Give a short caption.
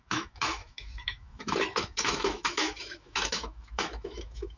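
A farrier's metal hand tools working a shod horse's hoof.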